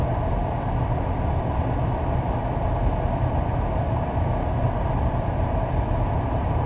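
Steady interior noise of a car, its engine idling with the ventilation fan running: an even low rumble and hiss with no breaks.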